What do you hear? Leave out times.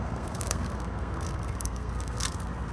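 Crispy, flaky black porous lump crackling and crunching as fingers press and handle it.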